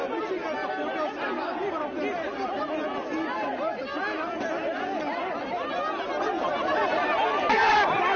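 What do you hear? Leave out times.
A dense crowd of people talking and shouting over one another.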